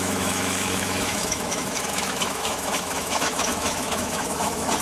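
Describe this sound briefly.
Small piston-engine helicopter running on the ground, its engine and rotor making a rapid, even clatter.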